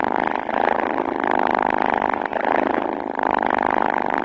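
Domestic cat purring, a fine pulsing rumble that swells and fades with each breath, about a second per phrase. The cat is excited by valerian.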